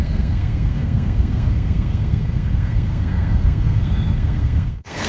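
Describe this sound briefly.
Wind buffeting the microphone: a steady, uneven low rumble.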